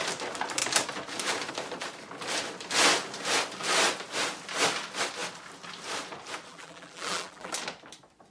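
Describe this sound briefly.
Dry dog kibble pouring from a large bag into a Simplehuman pet food container.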